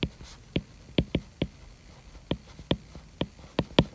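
Stylus tip tapping on a tablet's glass screen during handwriting: about a dozen sharp clicks at an uneven pace.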